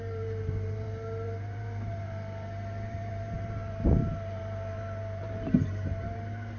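CAT M314 wheeled excavator's diesel engine running steadily with a steady hydraulic whine as the arm lifts and swings a chunk of concrete foundation. Two heavy knocks, about four and six seconds in, as the concrete is set down on the rubble pile; the first is the louder.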